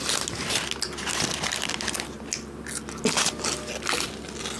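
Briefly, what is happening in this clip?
Two people biting and chewing KitKat chocolate-covered wafer fingers.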